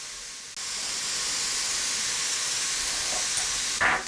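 Poultry breast fillets sizzling in a hot electric contact grill: a steady hiss that gets louder about a second in. A brief sound cuts in near the end.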